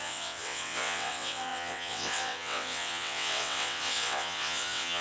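Tap water running in a thin stream into a woven bamboo basket of small fish while a hand stirs and rubs the fish against the weave to wash them, with a few light knocks.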